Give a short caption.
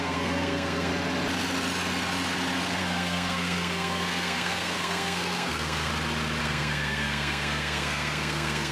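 Kubota tractor's diesel engine running steadily under load while its cage wheels and rotavator churn through flooded paddy mud.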